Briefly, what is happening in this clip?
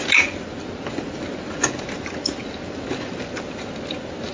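Mostly near silence.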